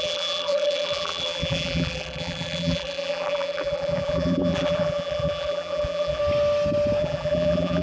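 Ducted fan of a scratch-built radio-controlled F-18 model jet flying past, giving a steady high whine that rises slightly in pitch. Gusts of low rumbling noise on the microphone.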